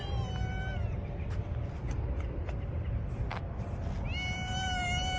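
Street cat meowing twice: a short meow at the start and a long, drawn-out meow near the end, over a steady low rumble.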